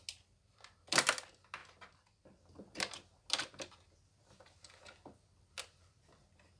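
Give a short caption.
Scattered sharp clicks and small knocks of metal and plastic from hands fitting a throttle cable onto the carburetor of a small sprayer engine.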